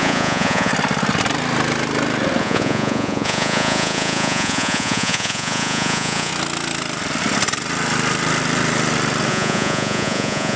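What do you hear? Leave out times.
Mini bike engines running and revving up and down repeatedly as the bikes are ridden.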